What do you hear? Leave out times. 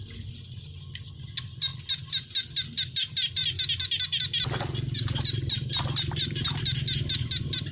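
Animal calls.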